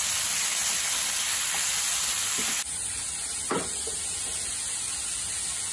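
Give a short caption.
Sliced bitter gourd with onion and green chillies frying in hot oil in a pan, a steady sizzle while it is stirred with a wooden spatula.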